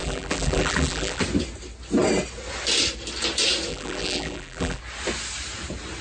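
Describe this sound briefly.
Bedding rustling and swishing as a duvet is pulled and smoothed over a bed, in a series of irregular swishes.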